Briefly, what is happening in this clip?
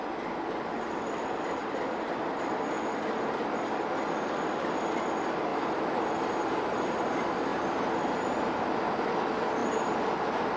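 British Rail Class 45 'Peak' diesel locomotive running into a station platform with its train, its Sulzer 12LDA28-B engine and wheels growing steadily louder as it draws up close. A faint high squeal comes and goes as it slows.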